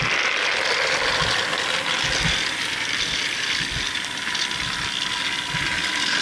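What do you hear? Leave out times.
Battery-powered Trackmaster toy locomotive running, a steady motor whir with clattering and sharp clicks as it and its trucks roll over plastic track. The sound swells a few times and drops back.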